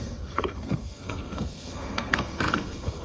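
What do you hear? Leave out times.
A cow feeding at a hay rack: dry hay rustling and crackling in irregular bursts as it pushes its muzzle in and tears out mouthfuls, with chewing.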